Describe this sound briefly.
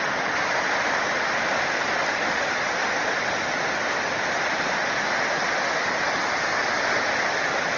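Mountain river rushing over rocks.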